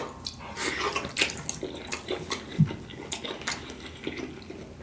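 Close-miked wet chewing and mouth sounds of a mouthful of sauced oxtail: irregular moist clicks and smacks, a few each second.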